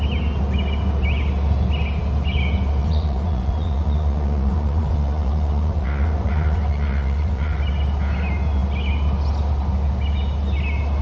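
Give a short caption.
Birds calling in scattered clusters of short, high chirps over a steady low hum.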